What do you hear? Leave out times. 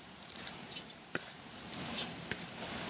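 A cooking utensil scraping and knocking against a metal pot while sticky rice is stirred into chicken, giving irregular sharp clinks and scrapes.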